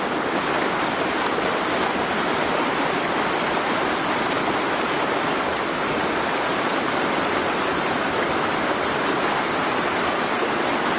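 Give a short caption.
Loud, steady rush of a whitewater rapid, the river pouring over rocks and churning into foam.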